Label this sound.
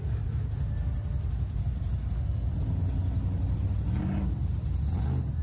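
truck engine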